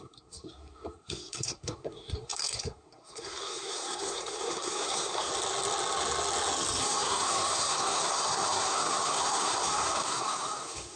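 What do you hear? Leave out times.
Brass wall-clock movement being assembled: sharp metallic clicks and taps as plates and gear wheels are handled and seated.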